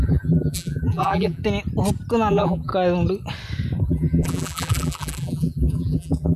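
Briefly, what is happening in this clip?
Low rumble from a handheld camera being moved about in a flooded grassy field.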